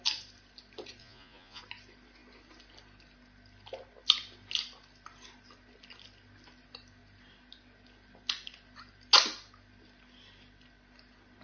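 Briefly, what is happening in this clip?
Eating sounds from pounded yam fufu eaten by hand with soup: wet chewing and mouth smacks, sticky squelches as fingers pinch and dip the fufu, and scattered sharp clicks.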